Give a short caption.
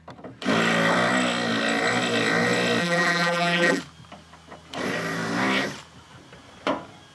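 Power drill with a twist bit drilling a hole through a painted bracket. It runs in three goes.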